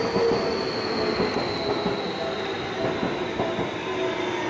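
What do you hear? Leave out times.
Seibu 20000 series electric commuter train running slowly into the platform, its inverter and traction-motor whine falling steadily in pitch as it brakes, over the rumble of wheels on rail.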